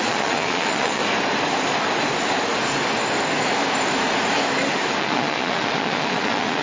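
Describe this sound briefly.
81-760/761 'Oka' metro train heard from inside the car, running steadily on the rails as it pulls out of a station.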